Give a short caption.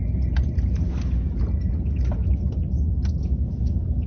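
Open-air ambience on a boat on calm water: a steady low rumble with scattered faint ticks and chirps.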